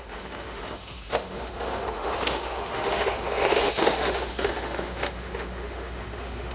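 Electric RC monster truck with a 390-size brushed motor driving over rough dirt: tyres crunching and scraping, loudest in the middle, with a few sharp knocks.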